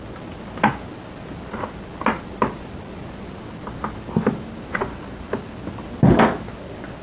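Scattered sharp plastic clicks and knocks as a laptop's display lid is handled and pried at its edge, with the loudest knock about six seconds in.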